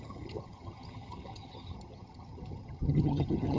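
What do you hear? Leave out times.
Underwater ambience as a scuba diver breathes through a regulator.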